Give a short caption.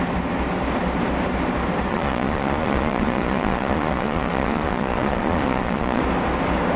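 A large ship's engines running with a steady loud drone and a fast, even low throb, heard on deck.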